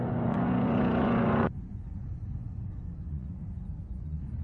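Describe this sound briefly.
Street cars' engines at full throttle down a drag strip, their pitch repeatedly rising and dropping.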